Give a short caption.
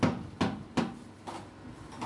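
Hammer driving nails into a wooden plank.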